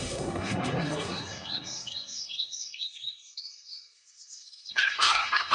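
A loud burst of noise fades over the first two seconds. Songbird chirping follows, short quick downward chirps about three or four a second, growing louder and busier near the end.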